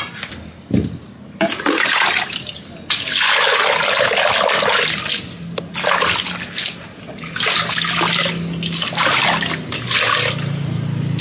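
Water splashing and sloshing in a wooden mortar as it is rinsed out, poured in from a plastic dipper and swirled by hand, in several separate splashes with the longest a little over two and a half seconds in.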